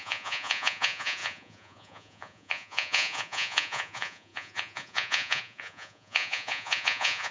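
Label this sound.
knife chopping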